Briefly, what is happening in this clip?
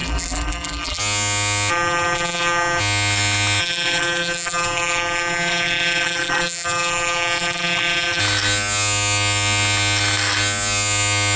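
Small electric body-hair trimmer with a number two guard buzzing steadily as it cuts beard hair.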